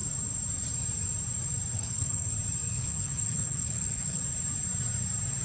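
A steady high-pitched insect drone, one unbroken tone, over a steady low rumble.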